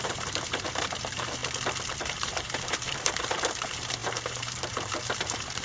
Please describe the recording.
rain in gutter large drops splat
recorded with Sony PCM-D50, Tascam DAP1 DAT with AT835 stereo mic, or Zoom H2